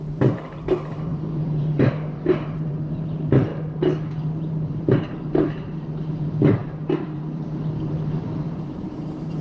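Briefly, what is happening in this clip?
Alpine coaster sled running along its steel twin-rail track.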